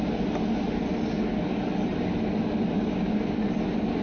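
Steady mechanical background hum with a faint unchanging tone, no distinct knocks or clicks.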